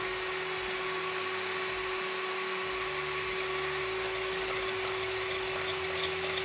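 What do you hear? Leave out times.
Anex electric hand mixer running at a steady speed, its beaters whisking two eggs in a glass bowl; a steady motor whine.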